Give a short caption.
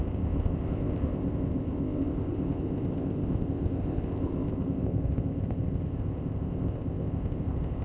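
In-car sound of a US Legends race car's Yamaha motorcycle engine at racing speed: its pitch climbs steadily along each straight.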